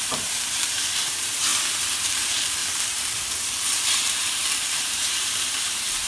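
Marinated chicken pieces sizzling in oil on a hot flat tawa griddle: a steady frying hiss.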